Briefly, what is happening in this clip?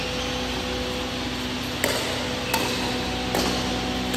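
Badminton rackets striking a shuttlecock in a fast rally.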